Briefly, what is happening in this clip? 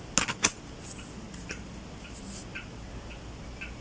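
Stiff tarot cards clicking and snapping as they are flipped through by hand, in three short bursts, over a wall clock ticking faintly and steadily.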